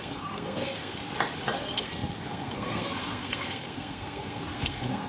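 Rice noodles and shrimp sizzling in a thin, non-non-stick wok as a metal spatula stirs and tosses them, with scattered clicks and scrapes of the spatula against the wok.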